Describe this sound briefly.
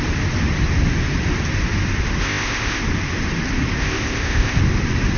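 Steady rain falling in a thunderstorm.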